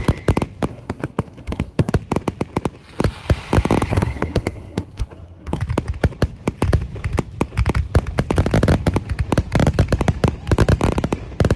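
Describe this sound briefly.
Fireworks display going off: many bangs in rapid succession, overlapping one another.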